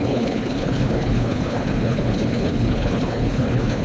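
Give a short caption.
Car engine and tyre noise on a wet road heard inside the cabin.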